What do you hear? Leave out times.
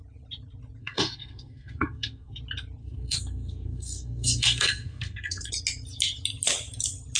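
Fingertips and fingernails tapping, scratching and handling a cardboard earphone box.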